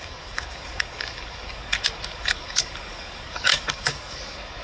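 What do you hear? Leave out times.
Handling noise from a scoped bolt-action .22 rifle: scattered sharp clicks and light knocks.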